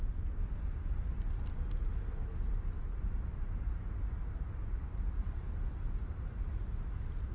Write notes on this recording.
dry leaf, slowly sliding with night winds ...